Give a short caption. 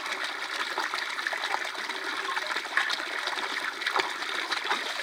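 Water running into a watering trough: a steady trickling and splashing.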